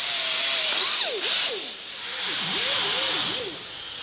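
Air-powered disc grinder grinding down welds on steel body panel: a whine over the hiss of the air exhaust. About a second in, the pitch sags and wavers up and down as the disc bites into the metal, then climbs back near the end.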